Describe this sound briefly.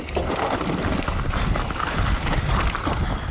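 Mountain bike running down a dirt singletrack: wind buffeting the microphone over the rumble of the tyres on the dirt, with frequent short rattles and knocks from the bike over roots and bumps.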